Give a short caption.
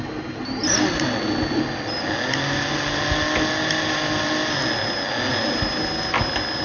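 A drill turning a small spring-winding jig's mandrel as it wraps fine wire into a tiny coil spring, the motor pitch rising and falling with changes in speed.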